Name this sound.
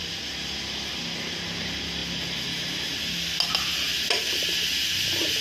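dishes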